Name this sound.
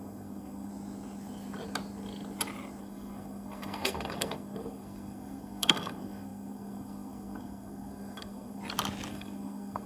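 sewing machine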